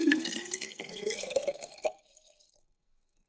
Water being poured into a metalic drink bottle until it is almost full.